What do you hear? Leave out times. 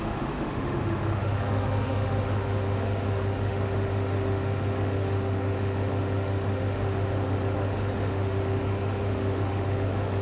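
Tractor engines running steadily under load, driving silage baggers as chopped triticale is unloaded into them.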